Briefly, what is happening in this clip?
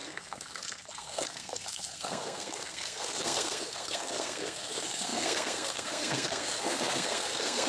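A cow wading through shallow floodwater, its hooves splashing in a dense, irregular run, with the splashing steps of the person following close behind.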